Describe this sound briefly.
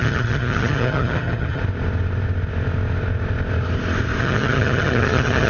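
A 2008 Yamaha YZ450F's single-cylinder four-stroke engine running at steady riding speed, heard from the rider's helmet.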